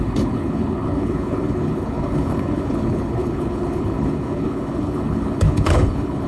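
Water at a rolling boil in a pan on an induction cooktop: a steady bubbling hiss over a low hum, with one brief loud knock near the end.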